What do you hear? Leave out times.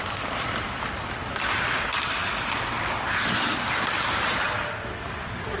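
Ice hockey skate blades scraping and carving across rink ice in long hissing strokes, with scattered sharp knocks of pucks and sticks.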